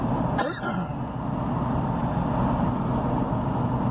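Steady engine and road noise inside the cab of a moving Ram pickup truck, with one short cough-like throat sound about half a second in.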